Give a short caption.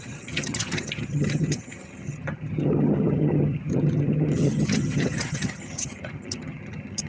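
Bicycle being ridden, rattling and clicking as it rolls.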